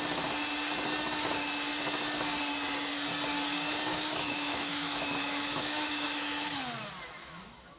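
Electric hand mixer running steadily with its beaters in pancake batter. About seven seconds in it is switched off and its motor whine falls in pitch as it winds down.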